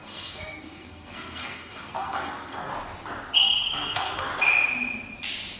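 A table tennis rally: the celluloid ball clicks sharply off the bats and bounces on the Donic table, about two hits a second, each with a brief ring. The hits stop near the end as the point finishes.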